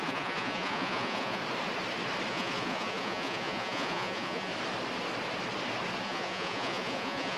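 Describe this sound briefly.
Rushing water of a fast, rocky river running through white-water rapids.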